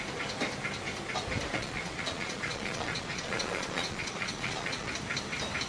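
Brass Observator Rotterdam ship's clock ticking faintly with a quick, even beat.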